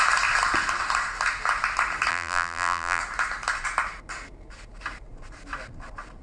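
Audience applauding, played back through laptop speakers: dense clapping that thins to scattered claps about four or four and a half seconds in and dies away.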